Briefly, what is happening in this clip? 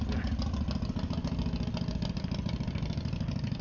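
Harley-Davidson V-twin motorcycle engines running loud and low as the bikes ride off.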